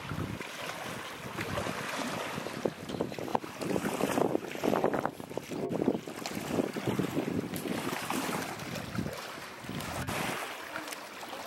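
Water splashing and sloshing as a hippopotamus swims and pushes a large floating object with its head. Irregular, uneven splashing, loudest around the middle.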